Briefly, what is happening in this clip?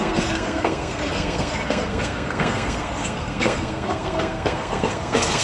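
Passenger train wheels rolling slowly over station pointwork, clicking and knocking over rail joints and crossings as the train changes tracks, with a faint steady squeal at times.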